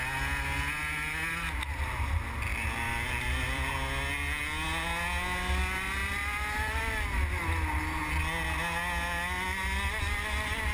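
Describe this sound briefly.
Racing kart engine heard onboard.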